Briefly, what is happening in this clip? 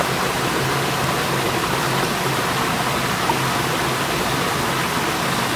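Steady rush of running river water.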